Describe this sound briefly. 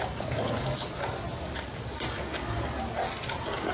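Close-up eating sounds: chewing and gnawing at a braised pork rib, with scattered sharp clicks of chopsticks and bone against a plate.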